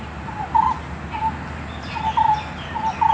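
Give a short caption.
A myna calling.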